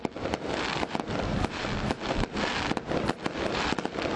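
Fireworks crackling: a dense, unbroken run of sharp pops and cracks.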